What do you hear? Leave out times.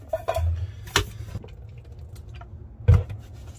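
Dishes, pots and utensils clattering and knocking as they are handled at a small sink and counter, in many separate sharp strikes.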